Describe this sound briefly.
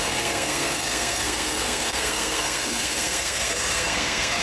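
Sawmill band saw ripping lengthwise through a large old teak log.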